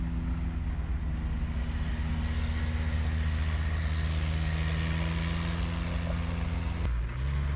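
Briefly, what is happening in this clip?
Kawasaki KRX1000 UTV engine running under load as the machine drives on Camso snow tracks.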